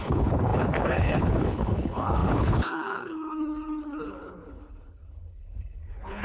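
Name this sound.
moo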